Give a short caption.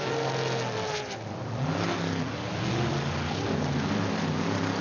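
Several dirt-track race trucks' engines running hard during a race, revving up and backing off again and again, their pitch rising and falling as trucks accelerate and pass one after another.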